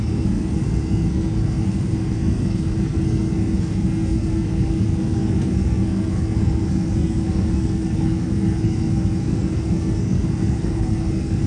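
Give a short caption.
Steady cabin noise of a Boeing 767-300ER on the ground with its turbofan engines at idle: a low rumble with a steady hum.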